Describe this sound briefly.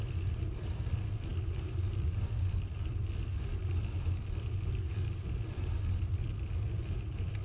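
Steady low rumble of air buffeting the camera microphone, with tyre noise, while a bicycle is ridden along a path.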